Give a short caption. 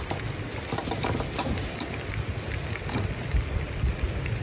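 Chicken pieces frying in a skillet on a wood stove: a steady sizzle with a few sharp pops now and then.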